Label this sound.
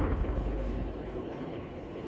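thump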